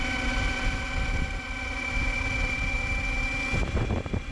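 Zero MX electric motorcycle under way at speed: its electric drive gives a steady high-pitched whine over a low rumble. A few short knocks come about four seconds in.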